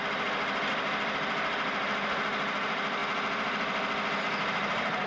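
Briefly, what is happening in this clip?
Steady, loud running hum of an air-conditioner outdoor unit, with constant low tones under a dense fan hiss.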